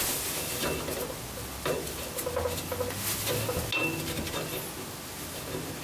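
Galvanized iron pipe elbow being screwed by hand onto the tape-wrapped threads of a steel pipe: light metal-on-metal scraping and clicking, with a sharper clink that rings briefly about three and a half seconds in.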